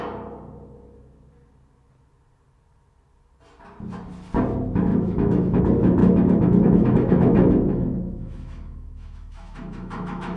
contact mic on metal shelf
contact-mic, industrial, metal, scrape